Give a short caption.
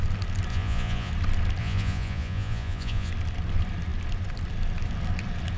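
Bicycle riding over a snow-covered road: the tyres on the snow give a steady low rumble, with a scattered crackle of snow throughout.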